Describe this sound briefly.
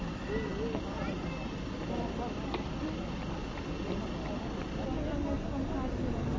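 Street ambience: indistinct voices of people talking over a steady traffic hum.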